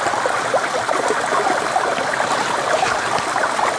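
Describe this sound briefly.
Small mountain stream running in a thin sheet down a mossy rock slab into a pool.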